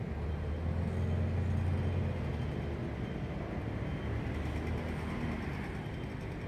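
A low, steady engine rumble, loudest in the first two seconds and then easing off, over general outdoor noise.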